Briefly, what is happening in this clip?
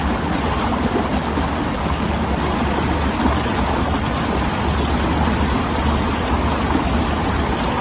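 Shallow rocky creek flowing over and between stones: a steady, even rush of running water.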